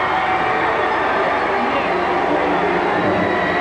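Large gymnasium crowd cheering and clapping steadily for a player's starting-lineup introduction, a dense wash of many voices and hands.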